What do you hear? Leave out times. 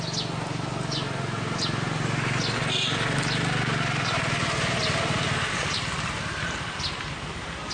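Outdoor ambience.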